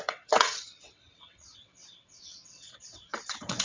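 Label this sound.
plastic tray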